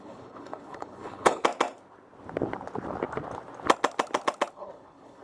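Two bursts of airsoft rifle fire from an HPA-powered rifle: a quick string of about four sharp shots around one and a half seconds in, then about eight rapid shots a little before the end. Rustling of gear and movement comes between the bursts.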